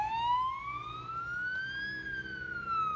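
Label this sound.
fire engine siren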